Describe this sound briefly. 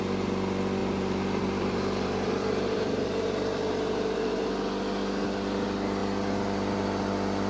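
1979 Lawn-Boy R7268 mower's two-stroke engine starting up and running steadily.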